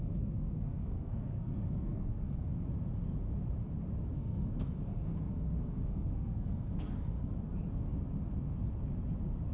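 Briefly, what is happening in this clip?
Steady low roar inside a jet airliner's cabin on final approach, the engine and airflow noise heard from a window seat. A few faint clicks sit over it.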